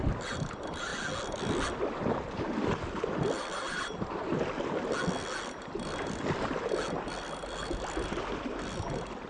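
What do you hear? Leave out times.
Spinning fishing reel whirring and clicking in repeated short bursts while a hooked fish is played, over the steady rush of a shallow river.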